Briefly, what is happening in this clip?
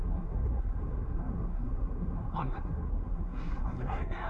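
Cabin sound of a VW Golf R's turbocharged 2.0-litre four-cylinder engine and road noise while driving.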